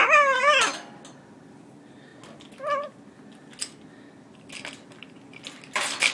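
Red-fronted macaw calling: a loud wavering squawk in the first second, a short call about three seconds in, and a harsh, noisy screech near the end, with a few small clicks in between.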